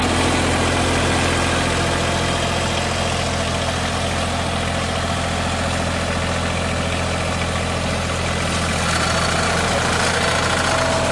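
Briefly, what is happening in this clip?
TYM T233 compact tractor's diesel engine running steadily at low speed.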